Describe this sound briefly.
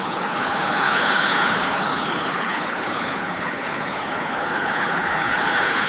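Jet airliner engines running.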